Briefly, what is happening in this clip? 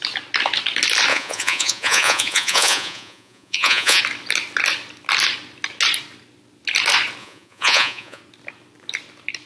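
Crinkly candy packet being handled and squeezed in the hands while someone searches for where it opens: irregular bursts of crackling, with short pauses between them.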